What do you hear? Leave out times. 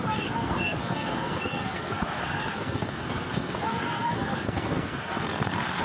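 Wind buffeting the microphone over a steady rush of road and engine noise from a moving donkey cart with motorcycles riding alongside, with people shouting throughout.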